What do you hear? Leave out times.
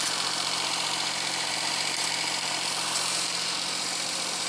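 Old single-cylinder stationary diesel engine running steadily under load, belt-driving a tubewell pump, with a few sharp clicks over its even beat.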